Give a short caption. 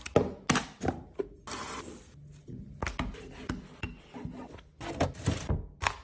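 Knife cutting through pumpkin on a wooden chopping board: a run of irregular knocks and thunks.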